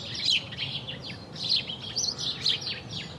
Soundscapes > Nature
Kinver - Blackbirds Sing in Spring
Blackbirds sing in the garden in spring.
bird, birdsong, blackbird, england, nature, uk, village